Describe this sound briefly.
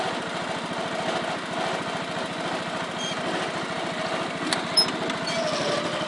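Allis-Chalmers 700-series garden tractor engine running steadily with a steady whine over the engine note, while the tractor drives and works its front loader.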